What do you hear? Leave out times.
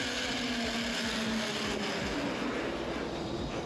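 Zipline trolley running along the steel cable at speed, a continuous rushing hiss with a faint whine that slides slowly down in pitch.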